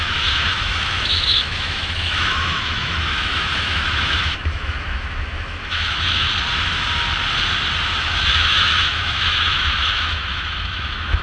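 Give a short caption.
Air rushing over an action camera's microphone during a parachute descent: steady wind noise with a low buffeting rumble.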